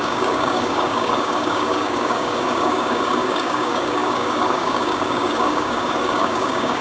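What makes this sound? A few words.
washing machine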